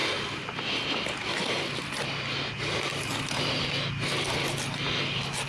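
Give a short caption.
Knife work and hide handling on a freshly killed feral hog being skinned for its backstrap: scattered soft scrapes and clicks.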